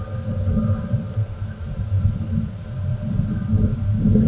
Recording from contact mic attached to metal support structure of lighthouse catwalk. Catwalk allowed lighthouse keeper access to lighthouse in high waves.
Michigan, United States